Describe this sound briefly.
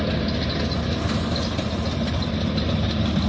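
Fiat tractor's diesel engine running steadily under load, pulling a front-mounted reaper binder through standing wheat while the binder's cutter bar and conveyors run.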